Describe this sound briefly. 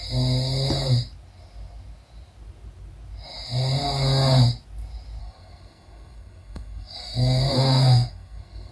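A man snoring in his sleep.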